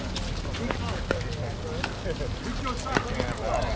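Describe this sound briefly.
Pickleball paddles striking the plastic ball in doubles rallies: sharp pops scattered throughout, some close and some from neighbouring courts, with players' voices in the background.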